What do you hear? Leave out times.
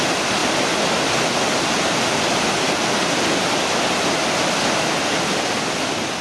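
Steady rush of white water pouring over a concrete weir.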